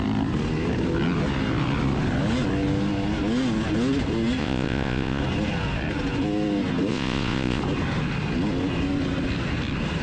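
Dirt bike engine at full race pace, heard on board: its pitch climbs under throttle and drops again several times as the rider accelerates, shifts and backs off. A steady rushing noise lies underneath.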